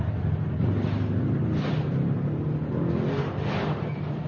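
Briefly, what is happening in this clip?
A coin-operated wash station's high-pressure washer compressor running steadily, with several short hissing bursts of spray from the hose.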